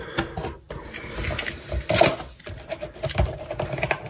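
Cardboard trading-card blaster boxes being handled and moved by hand: scattered light taps and scrapes, with one sharper knock about two seconds in.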